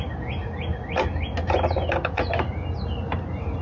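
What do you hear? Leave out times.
Sharp metallic clicks and knocks as a gloved hand works the cover and parts of a metal electrical disconnect box.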